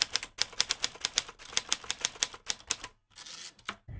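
A fast, uneven run of sharp clicks like keys being struck, about eight a second, stopping about three seconds in. A short soft hiss and one last click follow near the end.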